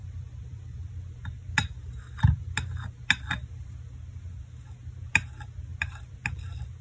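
Porcelain saucer clicking against the rim of a small Turkish coffee cup as it is lifted and tilted off the cup: about eight light clicks, the loudest with a dull knock about two and a half seconds in.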